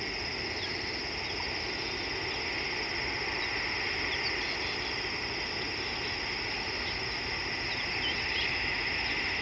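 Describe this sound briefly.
Steady insect chorus holding two unbroken high-pitched bands, with scattered short bird chirps.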